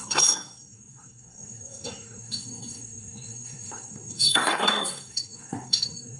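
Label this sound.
engine parts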